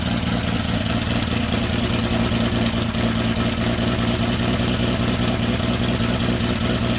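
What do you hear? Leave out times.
Turbocharged BMW S38 straight-six in an E30 idling steadily.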